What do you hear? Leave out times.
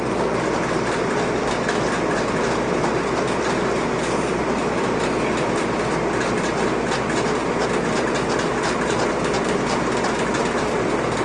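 Small slicker brush raking through an English Angora rabbit's long wool on its cheek, a steady scratchy rustle made of many quick fine strokes as the snarled, webbed wool is brushed out.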